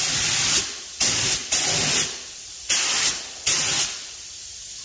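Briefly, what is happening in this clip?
Compressed-air paint spray gun hissing in short bursts as the trigger is pulled and released over and over, spraying paint onto a tractor wheel rim, with a couple of longer pauses. A fainter steady hiss runs between the bursts.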